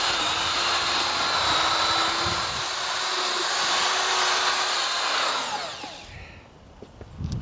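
Power drill turning a paddle mixer through a tub of damp Thermix chimney insulation mix, running at a steady high whine, then released about five seconds in and spinning down. Near the end, faint crumbling as hands work the damp mix to check its consistency.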